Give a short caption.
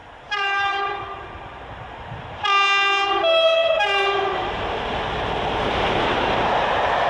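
Horn of a PKP class SU46 diesel locomotive.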